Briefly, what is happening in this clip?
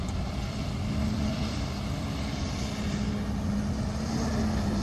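Caterpillar 320C excavator's diesel engine running steadily as it digs, with a few sharp knocks of rock and soil.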